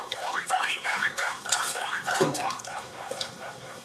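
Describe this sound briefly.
A kinkajou chewing a chunk of raw cucumber or squash.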